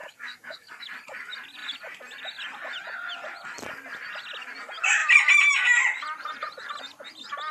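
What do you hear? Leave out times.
Domestic chickens: a newly hatched chick peeping in short, repeated high chirps beside its broody hen.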